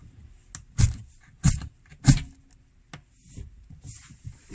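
Striker scraped sharply down a magnesium fire-starter rod, about five short strikes within a couple of seconds, throwing sparks that light a wax fire-starter puck.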